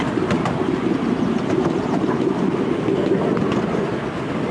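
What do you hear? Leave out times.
Miniature steam railway train running, heard from a passenger car: a steady rumble of wheels on the rails with occasional light clicks. Birds twitter faintly a few times.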